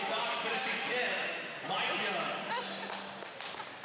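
Indistinct talking among people in a large hall.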